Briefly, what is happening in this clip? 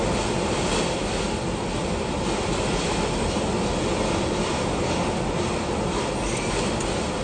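Autorack freight cars rolling past close by: a loud, steady rumble of steel wheels on rail, with a few sharp clanks.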